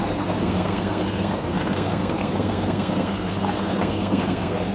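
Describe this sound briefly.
Kuzhambu gravy boiling in a pot: a soft, steady bubbling with faint small pops.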